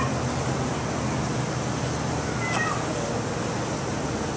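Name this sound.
honeybees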